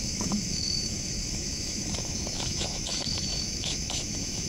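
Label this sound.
pouring water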